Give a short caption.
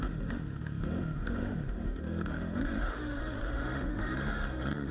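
Race ATV engine heard from on board, revving up and falling off again and again under hard throttle, with frequent short knocks and rattles from the machine over rough ground.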